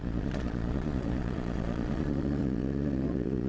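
Several superbike engines running together at a standstill, a steady blend of exhaust notes. In the last second one engine's pitch rises as its revs pick up.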